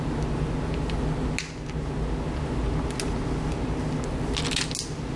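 Small sharp clicks of a fine flat screwdriver tip pressing down on the spring latch of a Casio G-Shock band pin to free it: one sharp click about one and a half seconds in, a few faint ticks, then a cluster of clicks near the end, over a steady low hum.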